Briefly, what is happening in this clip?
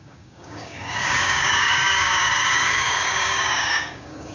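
An African grey parrot gives a short rising whistle.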